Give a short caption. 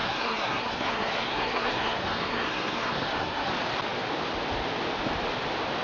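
Steady rushing of water from a creek cascading through a rocky gorge, even and unbroken.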